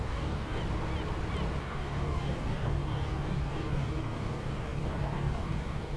Soundscapes > Urban
BOATMotr Motor boats in the bay with seagulls, evening at the tip of Långö, Karlskrona, Sweden
Recorded 20:48 19/07/25 On the island of Långö, where you can hear seagulls flocking around small islands in the bay of the town. Several motor boats cruise around this evening, sometimes passing in front of the microphone. Once a person with their dog walks past, some bicyclists, and splashing from a moored boat. At times distant motor bikes from the town are heard. Zoom H5 recorder, track length cut otherwise unedited.
Bay, Boats, Cruising, Evening, Field-Recording, Island, Karlskrona, Motor, Passing, Rumble, Sea, Seagulls, Seaside, Sweden, Town, Traffic, Wailing, Water